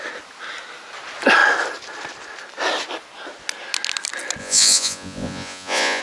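A climber's hard breathing, with forceful exhales about a second in, again a second and a half later and near the end. In the middle comes a quick run of light metallic clicks and jingles from carabiners and quickdraw gear.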